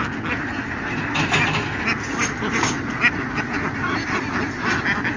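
A large, tightly packed flock of laying ducks quacking, with many voices overlapping in a continuous chatter.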